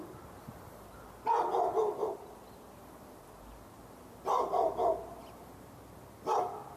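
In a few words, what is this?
dog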